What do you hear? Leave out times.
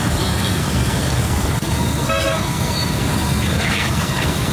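Steady street traffic rumble.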